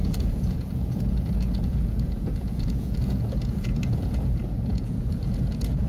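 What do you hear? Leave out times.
Car interior noise while driving slowly on a city street: a steady low rumble of engine and tyres on the road.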